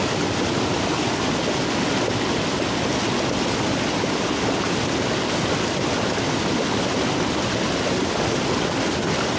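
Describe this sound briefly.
Muddy rainwater runoff rushing down a small cascade in an eroded gully, a steady, loud, unbroken rush.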